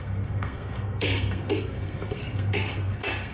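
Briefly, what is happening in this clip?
Metal forks clinking and scraping on ceramic plates while eating, about a dozen irregular sharp taps, over a low steady hum.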